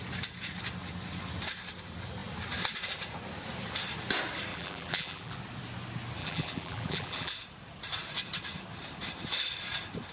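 An aluminium ladder clanking and scraping against a steel gate and wet concrete as it is pushed and wiggled through the gate's bars. It makes a series of irregular sharp metallic knocks and clatters.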